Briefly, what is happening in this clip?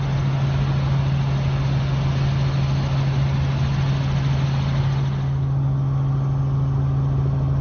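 Steady engine and rotor drone of a helicopter heard from on board, with a strong low hum throughout.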